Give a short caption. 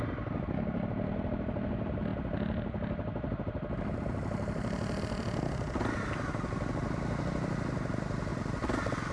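Off-road dirt bike engine running at low trail speed, revving up and down with the throttle over rough forest ground.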